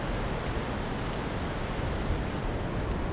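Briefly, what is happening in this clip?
Surf washing up a flat sandy beach: a steady rush of small breaking waves and foam.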